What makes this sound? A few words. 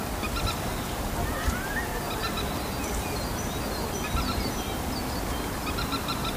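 animal calls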